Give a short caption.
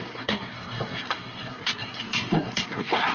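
Hand tool striking concrete and stone rubble.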